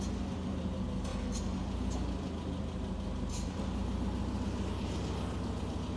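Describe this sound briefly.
Engine of the machine lifting the skid steer's cab running steadily.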